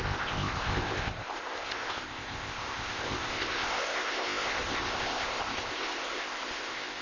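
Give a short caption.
Steady rush of flowing, splashing water, like pool spillway water features pouring.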